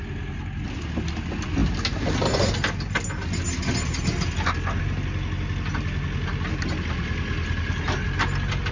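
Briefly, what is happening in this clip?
A flatbed tow truck's engine idling steadily throughout, with a few sharp knocks and clanks over it.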